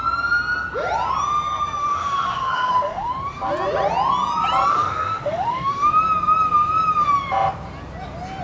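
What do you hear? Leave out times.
Emergency vehicle siren sounding in repeated cycles, each sweeping quickly up in pitch and falling slowly back.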